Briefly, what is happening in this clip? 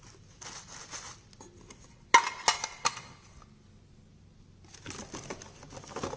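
Unboxing handling noise: a thin plastic bag crinkling and cardboard watch boxes and their plastic inner cases being handled, in irregular bursts of rustling with taps and knocks.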